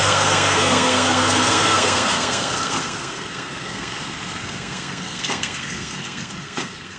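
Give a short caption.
John Deere 6170R tractor's six-cylinder diesel engine running while pulling a New Holland BigBaler 1290 square baler.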